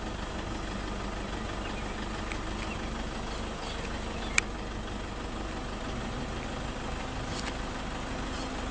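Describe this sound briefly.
Safari vehicle's engine idling steadily.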